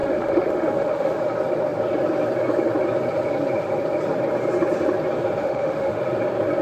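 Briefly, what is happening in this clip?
Model trains running on exhibition layouts against the steady background noise of a busy exhibition hall.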